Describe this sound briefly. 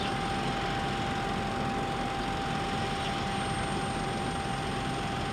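Steady rushing noise of running aircraft machinery at an airport apron, with a constant mid-pitched whine over it and a couple of faint clicks.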